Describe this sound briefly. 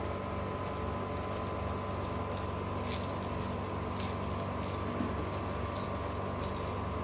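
Scattered light clicks and crinkles of plastic snack containers being handled.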